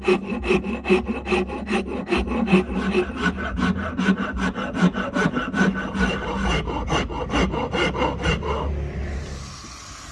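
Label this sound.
rasp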